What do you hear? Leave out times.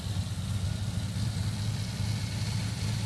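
Rat rod truck's engine idling steadily.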